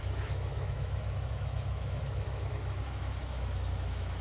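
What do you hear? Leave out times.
Scania R tractor unit's diesel engine idling, a steady low rumble.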